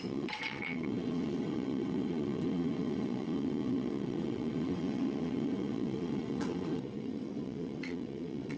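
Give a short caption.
A blacksmith's hammer strikes red-hot steel on an anvil, each blow ringing. A quick run of blows lands over the anvil's hole on the punched eye of a bottle opener.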